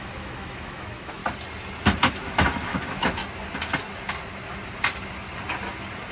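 Steady low hum of an airliner cabin's ventilation at the gate. From about one to five seconds in, a run of sharp knocks and clatter sounds over it, loudest around two seconds in.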